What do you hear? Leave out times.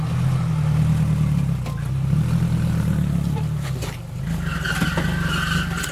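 Mitsubishi L300 4x4 van's 2.4-litre 16-valve petrol engine working under load as the van crawls backward up over rocks.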